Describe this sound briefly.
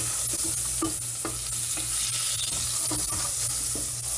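A block of butter sizzling as it melts in a hot stainless-steel pot, pushed around with a spatula that scrapes and knocks against the pot now and then.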